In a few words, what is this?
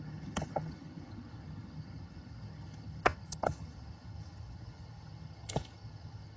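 stones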